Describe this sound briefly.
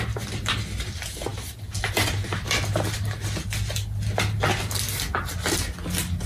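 A resealable plastic bag being opened and its contents handled, crinkling and rustling in irregular crackles.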